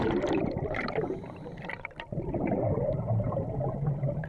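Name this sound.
waves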